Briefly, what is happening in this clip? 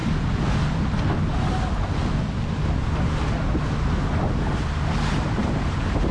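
A motor launch under way on a lake: its engine drones steadily beneath loud wind buffeting the microphone.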